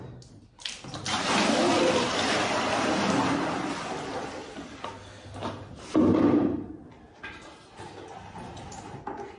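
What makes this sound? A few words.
bucket water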